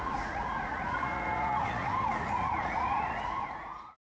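Emergency vehicle siren wailing in fast up-and-down sweeps, about two a second, with a second siren tone gliding upward near the end. The sound cuts off abruptly about four seconds in.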